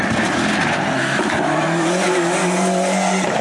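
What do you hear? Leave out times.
Rally cars passing at speed, their engines revving up through gear changes; the first is a Mitsubishi Lancer Evolution.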